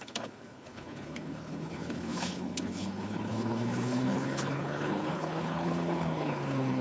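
Straight-piped Chevy pickup's exhaust droning as the truck pulls away and gets louder, its pitch climbing, then dropping about six and a half seconds in and holding steady. Heard from inside the cab.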